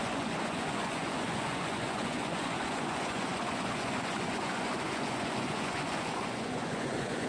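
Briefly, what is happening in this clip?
Shallow woodland stream rushing over a small waterfall, a steady even rush.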